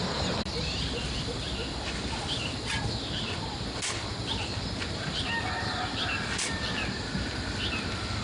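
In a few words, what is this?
knocking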